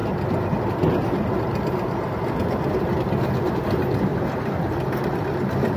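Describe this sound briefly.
Log sorting line's chain conveyor running.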